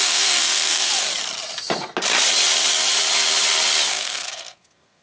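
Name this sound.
power ratchet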